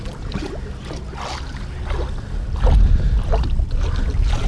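Wind rumbling on the microphone with water lapping at the boat's hull; the rumble grows louder about three seconds in.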